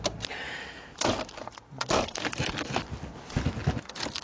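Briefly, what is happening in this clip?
A car's doors and fittings being handled: a quick string of clicks, knocks and thuds.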